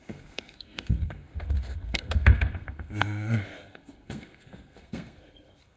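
Knocks, thuds and clicks of someone trying a way through that will not open, loudest between about one and three and a half seconds in.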